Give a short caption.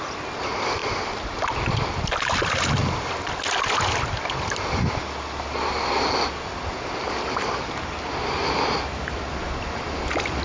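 River water sloshing and splashing in irregular bursts, with a few short sharp clicks.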